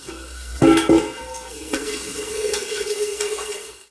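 A metal spatula strikes a steel wok twice about a second in, the metal ringing briefly, then stirs in it over a steady sizzle of food frying in hot oil.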